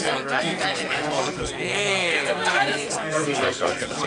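Several people's voices talking over one another at once: overlapping chatter of mixed voices, with no single speaker standing out.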